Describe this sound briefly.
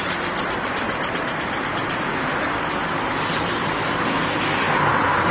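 Golf course sprinkler running.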